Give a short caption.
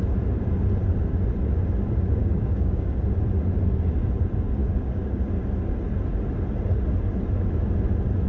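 Car driving along a road: a steady low rumble of engine and tyres on the road surface, even in level throughout.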